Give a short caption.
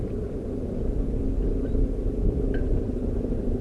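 Zebra dove calling.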